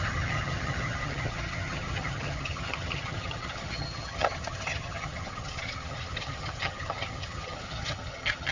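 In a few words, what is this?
truck engine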